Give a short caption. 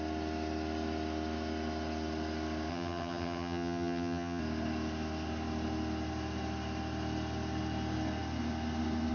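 Langmuir Systems MR-1 CNC mill running steadily, its spindle and carbide end mill cutting 8670 carbon alloy steel under coolant, with several held tones.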